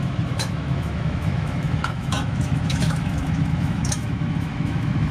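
Canned oden broth poured from a tin can into a small aluminium pot, with a few short clinks of metal on metal, over a steady low hum.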